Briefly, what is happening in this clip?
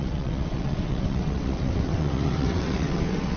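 A truck's engine idling.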